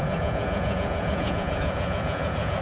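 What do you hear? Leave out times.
1974 White Road Boss's 8V71 two-stroke Detroit Diesel being started: a steady whine.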